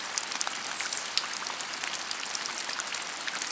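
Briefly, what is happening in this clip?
Steady rain: a hiss full of small drop ticks.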